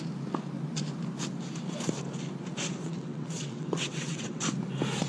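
Tennis shoes scuffing and shuffling on the court surface, with two sharp tennis-ball impacts about three seconds apart, the second near the end.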